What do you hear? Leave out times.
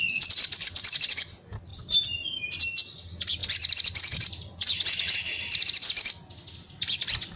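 Male olive-backed sunbird singing loudly.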